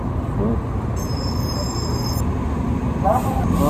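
City street traffic noise, a steady low rumble, with a brief high-pitched squeal of several tones lasting about a second, starting about a second in.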